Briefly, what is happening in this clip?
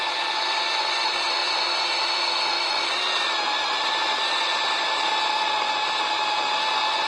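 Bauer battery chainsaw cutting through a fallen cherry log.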